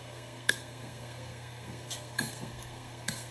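A metal fork clicking and scraping against a plate of noodles, about six sharp clinks, with wet chewing sounds, over the steady hum of an electric fan.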